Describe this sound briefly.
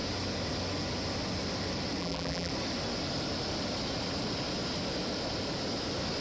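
Loud, steady engine and airframe noise of a small aircraft heard inside the cockpit as it comes down the final approach and rolls onto the runway.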